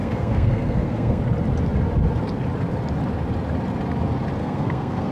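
Steady wind noise buffeting the microphone, a low rumbling hiss with no distinct events.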